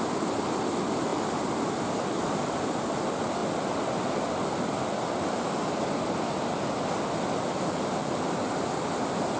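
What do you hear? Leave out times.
Whitewater of the Krimmler Ache mountain river rushing over boulders, with the Krimml Waterfalls crashing down. A loud, steady rush of water throughout, with no break or change.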